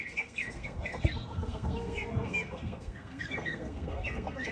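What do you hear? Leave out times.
Birds chirping.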